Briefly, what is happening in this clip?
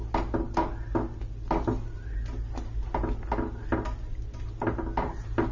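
Silicone whisk beating a thick, sticky cornflour halwa mixture in a nonstick pan.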